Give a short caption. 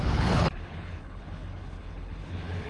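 Two cars drive past close by, each engine and its tyre noise swelling as it nears and fading as it goes.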